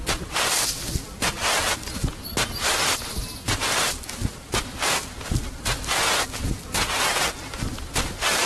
walking in beach sand
Walking on beach sand with variations of footsteps. Closed microphone technique used to capture sounds and focus on the steps and texture of sounds
walking, footsteps, steps, beach, OWI, sand